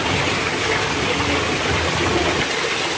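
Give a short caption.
Water running and trickling in a canal lock as it empties.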